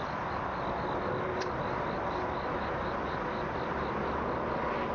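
Steady rush of highway traffic.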